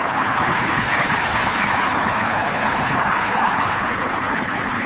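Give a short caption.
Steady jet roar of an Embraer E190's twin turbofan engines at takeoff power, slowly falling in pitch, mixed with road traffic noise.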